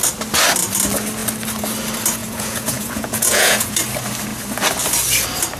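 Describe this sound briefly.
Leather lace being pulled and worked through the lace holes of a Rawlings baseball glove during a palm-lace relace. The handling gives irregular sharp scrapes and clicks of leather on leather.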